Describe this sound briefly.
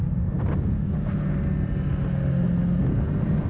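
Snowmobile engine running steadily at speed, with repeated surges of rushing noise from wind and snow spray across the microphone.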